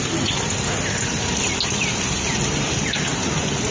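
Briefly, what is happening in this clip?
Mixed-vegetable pakoras deep-frying in a large wok of hot oil: a steady sizzle with many small crackles and pops.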